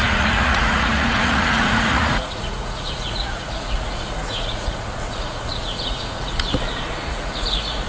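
A steady hum with a faint held tone cuts off suddenly about two and a half seconds in. Birds then chirp in the trees for the rest of the time: many short, high calls that sweep downward, repeated irregularly.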